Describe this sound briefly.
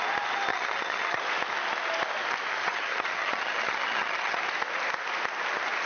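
Theatre audience applauding steadily and at length.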